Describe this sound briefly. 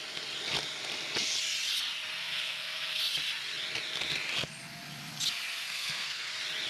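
Vacuum cleaner running with a red floor nozzle, sucking up a pile of foil confetti, glitter and plastic beads from a hardwood floor. A steady motor whine sits under a hiss of suction, and debris crackles and rattles as it is pulled into the nozzle; the whine wavers briefly a few times as the nozzle is loaded.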